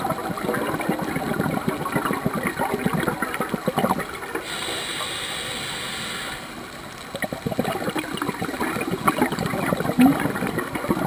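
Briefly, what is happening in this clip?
Scuba diver's regulator breathing underwater.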